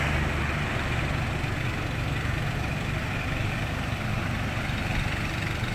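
Truck engine running steadily under the continuous hiss of a pressure sprayer jetting disinfectant mist, the hiss loudest just at the start.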